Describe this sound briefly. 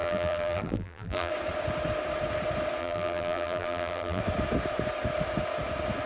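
Epson L3216 EcoTank printer running its initial ink charge.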